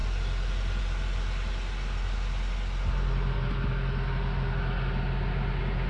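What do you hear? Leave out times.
A sailboat's engine running steadily under way, a low drone heard from inside the cabin.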